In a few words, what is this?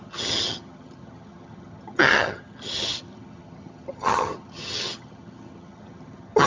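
breathing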